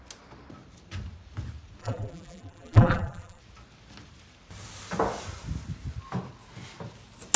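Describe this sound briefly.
Wooden parts knocking as they are handled.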